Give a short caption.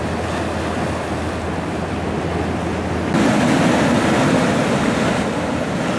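Sea water washing against the harbour edge, with wind buffeting the microphone.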